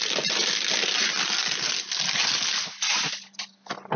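Packaging of a trading-card hanger box being torn open and crinkled by hand: a dense crackling rustle for about three seconds, then a few light taps and clicks.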